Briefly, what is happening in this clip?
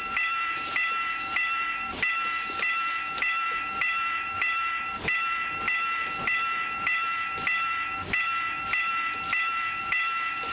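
Level-crossing warning bell dinging in a fast, even repeat over container freight wagons rolling past on the rails.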